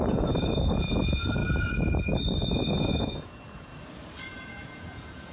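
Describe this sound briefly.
Battery-electric tram running on curved rail: wheels squealing with steady high tones over a heavy rumble.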